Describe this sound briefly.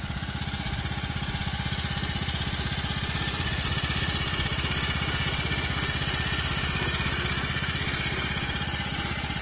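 Small engine of a Kubota walk-behind rice transplanter running steadily with a rapid, even low beat.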